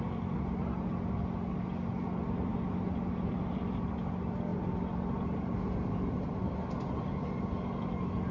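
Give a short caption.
Inside a moving SMRT C151 metro train: the steady running noise of the car on the rails.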